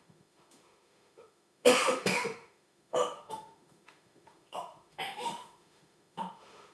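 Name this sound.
cough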